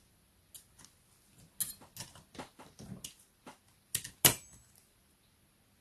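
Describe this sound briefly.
Irregular light clicks and taps of small hand tools and tablet parts being handled during a tablet teardown.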